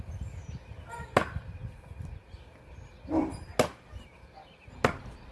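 Steel throwing stars striking and sticking into the end grain of a log-round target: three sharp thwacks, one to two and a half seconds apart. A softer, duller knock comes just before the second strike.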